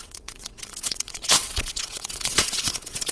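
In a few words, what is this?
plastic sleeve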